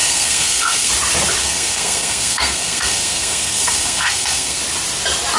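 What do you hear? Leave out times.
Curry masala and seasoning sizzling in hot oil in a metal pot, with a little water just added, while a spoon stirs it, scraping and clicking against the pot at irregular intervals.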